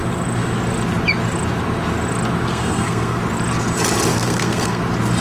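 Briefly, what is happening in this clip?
Steady low engine hum running in the background.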